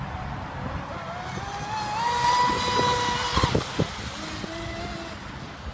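High-pitched whine of an RC speedboat's TP 3640 2080kv brushless motor and propeller running at speed on 5S power. The pitch climbs to a steady high tone as the boat passes, then falls away, with a few short knocks at the loudest point.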